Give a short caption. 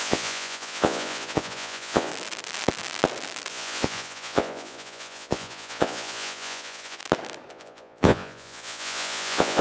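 Daredevil fireworks battery firing.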